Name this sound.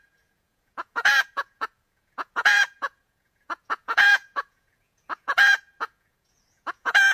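junglefowl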